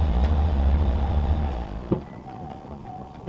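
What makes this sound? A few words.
truck engine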